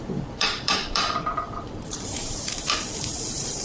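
Kitchen utensils clinking lightly: three sharp clicks within the first second and a half, the last leaving a short ring, and another about three seconds in, over a faint steady hiss.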